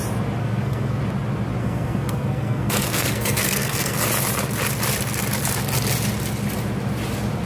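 A steady low hum, with dense dry crinkling and crackling from about two and a half seconds in until near the end, as of something dry being crumpled or broken by hand.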